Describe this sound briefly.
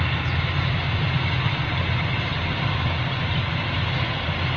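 Rice combine harvester's engine running steadily as it harvests: a constant low rumble with a hiss above it.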